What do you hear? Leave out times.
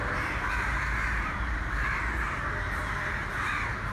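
A large flock of crows cawing all at once in a dense, unbroken chorus of overlapping calls.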